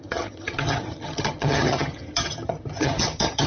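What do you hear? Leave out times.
Hand-held wire potato masher working boiled potatoes in a metal saucepan.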